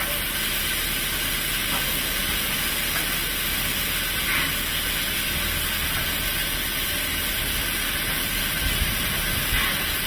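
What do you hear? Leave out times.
Cab noise of a steam locomotive under way: a loud, steady running noise with a low hum.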